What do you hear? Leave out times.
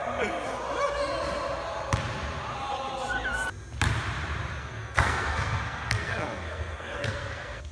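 Basketball bouncing with irregular hard thuds on a hardwood gym floor and against the rim and backboard during dunk attempts.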